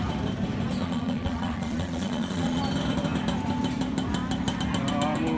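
Busy market ambience: people talking around the stalls over a steady low engine hum.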